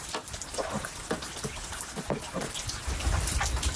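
Wooden spoon stirring shredded chicken in salsa verde in a steel pot: irregular wet squelches and taps, several a second, with a low rumble rising near the end.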